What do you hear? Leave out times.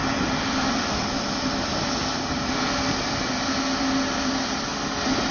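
Jet engines of an Airbus A320neo running at low thrust as the airliner taxis along the runway: a steady rumble with a constant droning tone through it.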